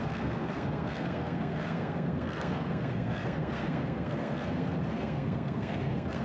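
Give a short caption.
Several racing ATV engines idling and revving together at the starting line: a loud, dense engine din with repeated throttle blips.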